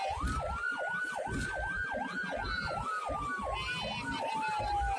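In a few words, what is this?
ambulance siren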